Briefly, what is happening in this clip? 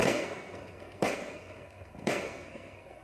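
Aerial fireworks bursting overhead.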